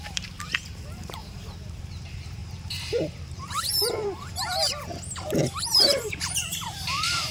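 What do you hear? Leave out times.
A troop of rhesus macaques calling.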